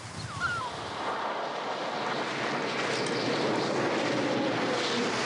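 Storm wind: a gusting, howling wind noise that swells and grows steadily louder over several seconds. A bird calls briefly at the start, before the wind builds.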